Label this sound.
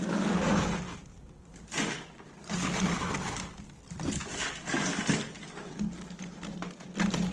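rotary hammer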